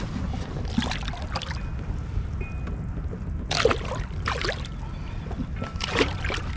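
Low steady rumble of wind and water lapping around a small dinghy, with a few brief sharp sounds about three and a half, four and a half and six seconds in.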